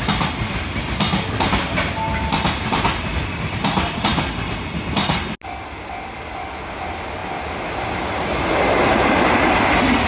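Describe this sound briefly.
Container freight train hauled by an EF66 electric locomotive passing close by, its wagon wheels clicking over the rail joints in a quick, steady clickety-clack.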